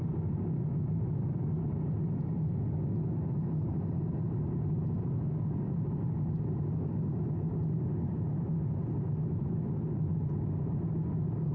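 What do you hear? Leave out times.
Jet airliner cabin noise at cruise altitude: a steady, low rushing drone that does not change.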